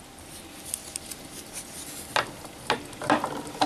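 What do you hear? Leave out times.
Handling noise of wristwatches on a wooden table: steel cases and leather straps knocking and rubbing on wood.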